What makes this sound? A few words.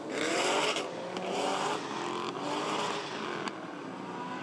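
race car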